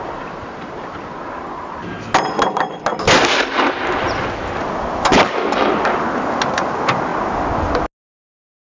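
A battery of 105 mm field howitzers firing: a cluster of sharp reports about two to three seconds in, the loudest at the end of it, then another heavy shot about five seconds in and lighter ones after. The sound cuts off suddenly about seven and a half seconds in.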